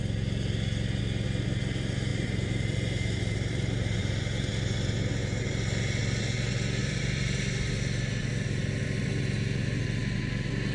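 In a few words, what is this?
lawn mower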